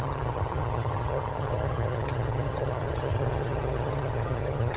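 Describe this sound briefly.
Semi truck's engine and road noise from inside the cab: a steady low rumble.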